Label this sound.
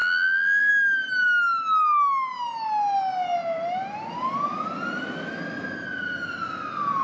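fire truck siren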